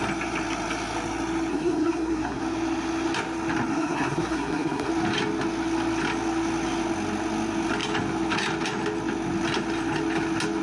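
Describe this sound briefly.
Caterpillar 312BL excavator running steadily with a constant engine tone, while many short, sharp cracks and snaps of breaking wood and crushed brush sound at irregular moments as it clears land.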